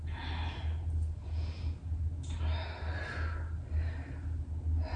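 A woman breathing hard, about four breaths in and out, over a steady low hum.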